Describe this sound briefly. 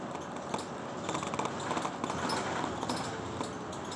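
Bus in motion heard from inside the cabin.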